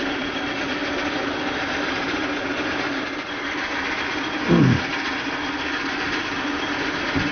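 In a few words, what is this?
lathe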